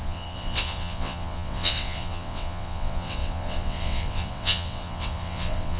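A few light metallic clinks of brass puja vessels being handled, one ringing on briefly, over a steady low background rumble.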